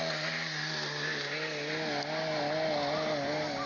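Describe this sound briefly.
A motor running with a wavering pitch over a steady lower hum.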